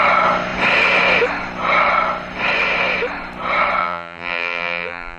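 Heavy, rasping breaths, about one a second, growing fainter.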